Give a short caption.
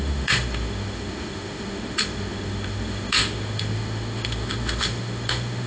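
Plastic case parts of a Thermacell mosquito repeller being pressed and snapped together by hand: about half a dozen sharp clicks with lighter ticks between them.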